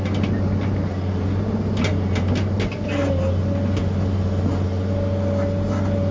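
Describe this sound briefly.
Engine of a machine levelling stone, running steadily with a deep hum, with scattered clicks and knocks over it.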